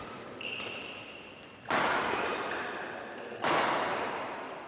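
Badminton rally: rackets striking the shuttlecock, with two loud hits about a second and a half apart that echo and die away through the hall. A brief high squeak, likely shoes on the court, comes before them.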